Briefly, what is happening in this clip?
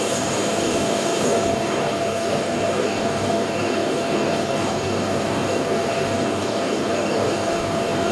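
VMC 600e CNC vertical machining centre running a program without a workpiece: spindle and axis drives whirring steadily with several high whining tones.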